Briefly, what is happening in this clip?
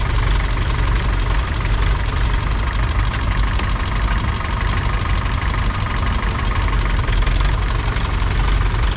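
1965 Allis-Chalmers ED40's 2.3-litre four-cylinder diesel engine running steadily while the tractor pulls a two-furrow trailed plough through the soil.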